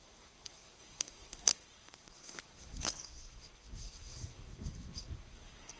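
Handling noise from a handheld camera: a few sharp clicks and scrapes, then soft low thuds about twice a second, footsteps on grass.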